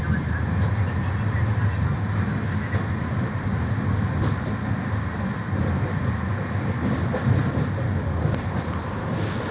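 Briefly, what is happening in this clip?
Passenger train running at speed, heard from inside the coach: a steady low rumble of wheels on rail.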